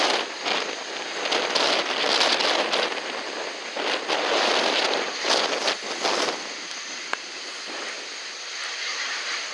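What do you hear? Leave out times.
Strong wind gusting across the microphone, rushing in waves, over the steady engine noise of an Airbus A380 taxiing at low thrust.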